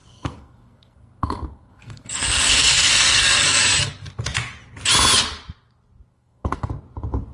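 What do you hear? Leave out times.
Makita cordless drill running in reverse, backing out an outlet's mounting screw.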